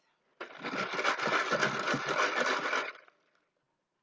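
A deck of tarot cards being shuffled rapidly: a dense, fast rustle of many cards clicking past each other for about two and a half seconds, starting about half a second in and stopping abruptly.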